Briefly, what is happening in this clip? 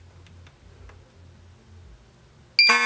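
Simplex fire alarm horns sounding together on a continuous signal, a loud steady blare of several pitches at once.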